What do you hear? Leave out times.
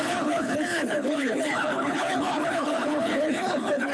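A man speaking loudly into a handheld microphone over a crowd, with other voices chattering around him.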